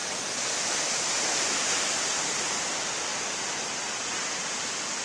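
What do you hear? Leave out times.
Ocean surf breaking and washing up a sandy beach.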